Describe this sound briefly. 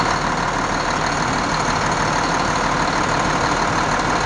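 2003 Mack CX613 tractor's turbocharged diesel engine idling steadily, heard up close in the open engine bay.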